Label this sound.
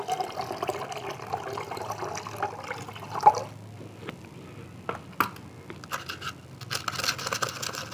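pouring water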